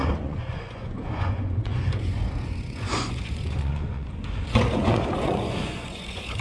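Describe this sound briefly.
BMX tyres rolling over wooden ramps and the concrete floor, a steady low rumble from a helmet-mounted camera.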